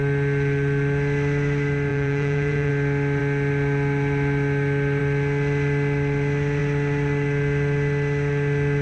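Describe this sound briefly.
Electric motor and propeller of a Super Sky Surfer RC plane heard from its onboard camera: a steady, unchanging whine at cruise throttle.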